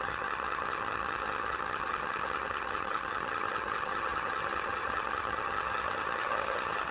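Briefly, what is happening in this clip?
Radio-controlled model construction machinery running: a steady mechanical whine made of several constant tones.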